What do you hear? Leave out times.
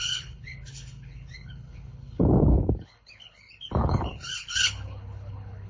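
A flock of birds chirping and squawking, many calls at once in bursts, over a steady low hum.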